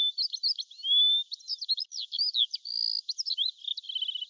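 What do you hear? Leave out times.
Songbirds chirping and twittering in a quick, continuous series of high calls and short whistled notes.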